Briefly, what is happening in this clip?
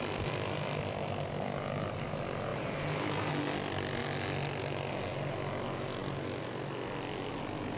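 A pack of champ karts racing on an oval, their small engines buzzing together at speed.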